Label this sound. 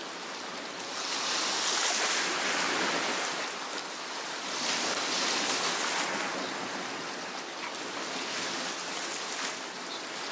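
ocean waves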